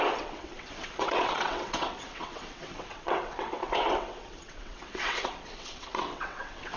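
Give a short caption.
A puppy chewing and crunching on a plastic bottle while a baby macaque scrambles over it, giving about six short, irregular scraping bursts.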